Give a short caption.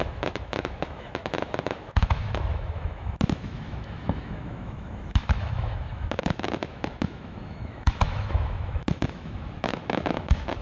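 Aerial firework shells bursting in quick clusters of sharp bangs over a low rumble, with short pauses between volleys.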